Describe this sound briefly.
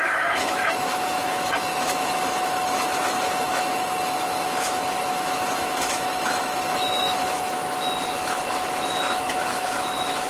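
Cab noise of a running EMD SD40-2 diesel locomotive: a steady drone with a steady whine and a few knocks.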